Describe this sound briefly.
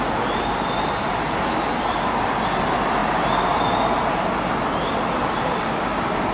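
Steady distant rail-yard noise, a level hiss and low rumble, as a shunting vehicle creeps along the track.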